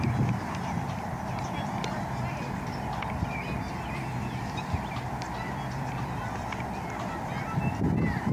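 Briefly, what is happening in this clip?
Outdoor ambience: birds calling in short chirps scattered throughout, over a steady low rumble, with faint distant voices.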